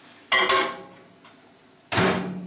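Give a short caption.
A few sharp clunks as the bowl goes into a Magic Chef microwave oven and its door is shut.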